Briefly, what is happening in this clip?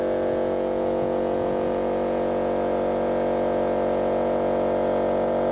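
Heat-set machine running its process cycle.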